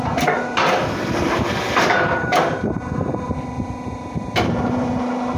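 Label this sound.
brick machine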